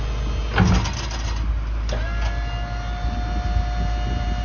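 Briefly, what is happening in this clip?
Tow truck's hydraulic wheel lift being raised.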